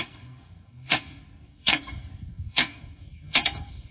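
Sharp metallic clicks from a long steel hand tool being worked on the truck's clutch and bellhousing area, five clicks at a steady pace a little under a second apart.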